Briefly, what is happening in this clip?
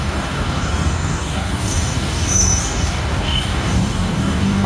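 Steady low rumble of a vehicle driving slowly: engine and road noise from the car carrying the camera, with traffic close by.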